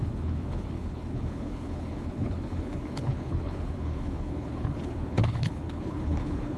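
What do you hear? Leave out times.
Car driving, heard from inside the cabin.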